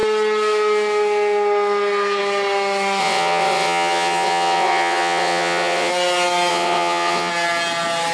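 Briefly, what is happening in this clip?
Darley STH-10 electromechanical tornado siren sounding a loud, steady wail whose pitch sinks slowly and evenly.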